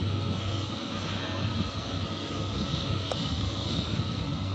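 Diesel locomotive engine idling steadily with a low, even hum. A single sharp click sounds about three seconds in.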